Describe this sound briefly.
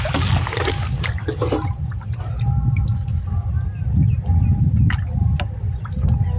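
Pond water sloshing and dripping around a person wading with a hand-held push net, water trickling off the lifted mesh.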